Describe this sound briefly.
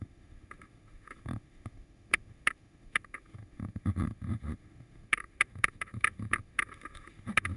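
Skis sliding and carving on packed snow during a downhill run, with frequent sharp clicks and knocks throughout.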